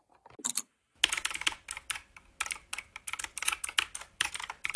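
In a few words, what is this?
keyboard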